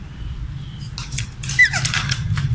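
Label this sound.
parakeet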